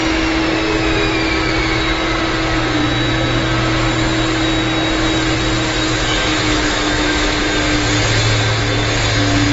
台北市立美術館, Taiwan - Construction
Construction, Aircraft flying through